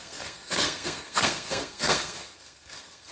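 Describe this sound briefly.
Irregular sharp clicks and knocks of things being handled.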